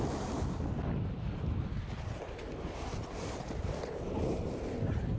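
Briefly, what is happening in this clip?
Wind buffeting the camera's microphone: a loud, steady rush with a heavy low rumble.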